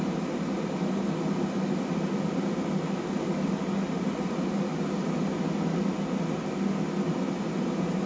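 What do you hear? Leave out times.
Steady hum of an electric motor running, with an even airy whirr and no change in pitch or level.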